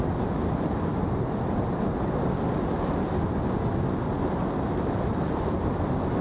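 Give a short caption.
Paramotor engine and propeller running steadily in flight, mixed with wind rushing over the microphone: an even, unchanging noise with no rises or breaks.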